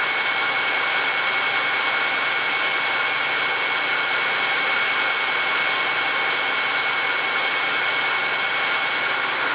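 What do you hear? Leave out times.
Metal lathe turning a steel bushing with a DNMG carbide insert, taking a heavy dry cut of about a hundred thousandths: steady machining noise with the hum of the running lathe.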